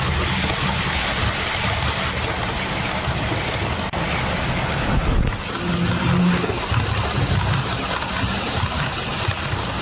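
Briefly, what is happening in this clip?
H0-scale model train running along the track close by.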